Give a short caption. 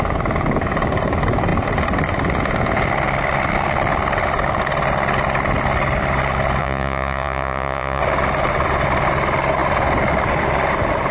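Eurocopter AS350 BA Ecureuil helicopter, its single turboshaft engine and rotor running steadily at a constant loud pitch.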